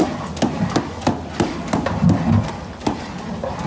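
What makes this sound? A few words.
spatula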